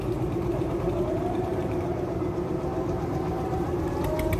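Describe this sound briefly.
Boat engine running steadily under way.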